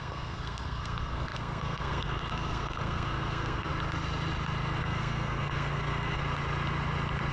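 Motorbike ride on a wet road in rain: a steady low rumble of engine and wind with a hiss of wet tyres, and scattered sharp ticks of raindrops striking the camera.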